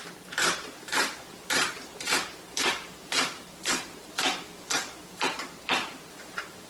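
Kitchen knife chopping bok choy on a wooden cutting board: steady, evenly spaced chops about two a second, about a dozen in all, stopping about six seconds in.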